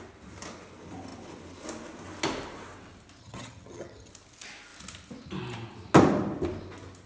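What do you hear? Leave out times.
Cardboard battery carton being opened by hand: flaps and packing scraping and rustling.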